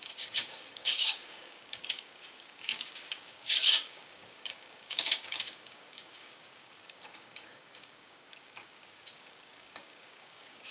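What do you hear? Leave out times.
Small metal wrench tightening the nut on an Anet A8 3D printer's hotend.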